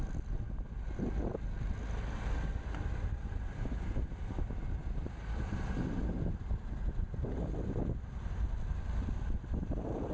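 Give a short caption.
Small engines of amphibious six-wheel ATVs running as the machines drive through snow, their sound swelling several times as they rev or pass close, over a heavy low rumble.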